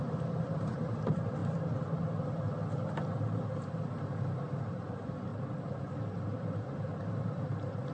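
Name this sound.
hum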